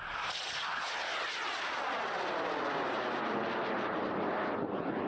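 A high-power rocket's L1300 solid motor firing at liftoff: a loud, steady roar that builds within about half a second and holds, with a sweeping phasing effect through it as the rocket climbs away.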